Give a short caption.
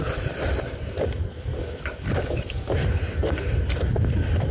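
Footsteps on a wooden boardwalk: a series of irregular soft knocks over a steady low rumble.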